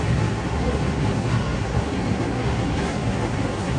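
Steady low room hum, with a few faint clicks and light knocks as hard drives in plastic caddies are handled and locked into the bays of a metal server chassis.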